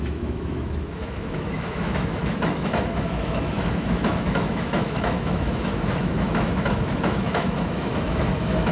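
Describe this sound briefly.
New York City Subway 7 train running through an elevated station, wheels clacking over rail joints with a long, high wheel squeal.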